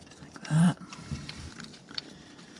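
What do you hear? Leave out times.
Light metal clicks and ticks of a bolt, socket and extension being handled and threaded by hand into a steel bracket.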